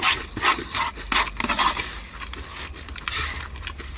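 Close-miked tamarind chutney being drunk from a small dish: a string of short slurping and scraping noises, most of them in the first two seconds.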